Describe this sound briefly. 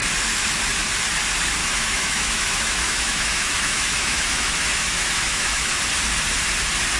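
Artificial waterfall: water pouring down over rock faces and spattering onto the rocks below, a steady rushing hiss.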